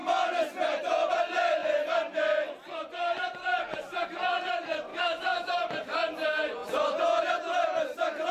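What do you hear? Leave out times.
A line of men chanting loudly together in unison, their voices rising and falling in a repeated phrase. Short sharp beats run through the chant.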